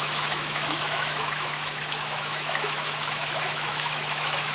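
River water flowing and trickling, a steady rush, with a steady low hum underneath. A few sharp clicks sound at the very start, before the flowing water takes over.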